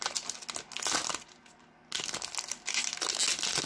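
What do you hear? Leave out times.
A 2019 Donruss football trading-card foil pack being torn open and its wrapper crinkled by hand, in repeated crackly bursts.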